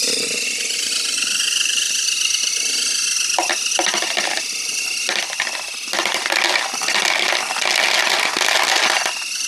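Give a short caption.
Homemade automatic dog food dispenser running, with a steady high motor whine and dry kibble clattering into a plastic bowl in bursts.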